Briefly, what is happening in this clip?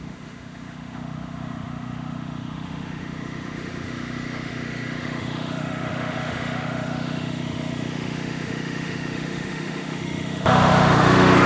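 Small petrol engine of a rotary hoe running steadily.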